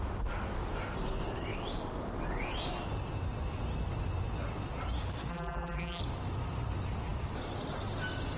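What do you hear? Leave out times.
Outdoor ambience: small birds chirping, several short rising calls, over a steady low rumble.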